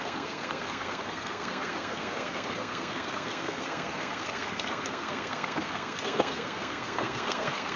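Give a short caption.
Shallow rocky stream rushing and burbling steadily over a small cascade of boulders, with a few brief sharp sounds.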